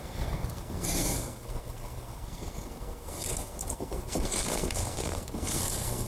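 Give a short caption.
Wind rumbling on the microphone.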